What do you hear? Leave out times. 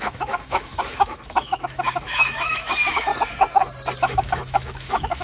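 Silkie chickens clucking, a quick, continuous run of short clucks.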